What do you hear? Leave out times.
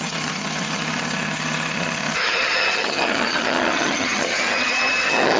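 Electric demolition hammer running, breaking out brickwork and cement.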